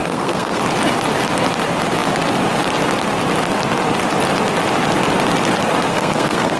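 Steady rush of whitewater rapids and waterfalls on the Great Falls of the Potomac River.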